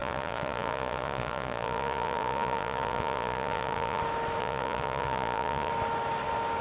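Small electric motors of a DIY motorised camera slider running, driving the carriage along its screw-driven rail and turning the worm-drive pan head: a steady whine whose lower tone steps down slightly about one and a half seconds in.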